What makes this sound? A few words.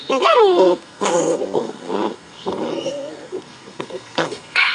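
puppy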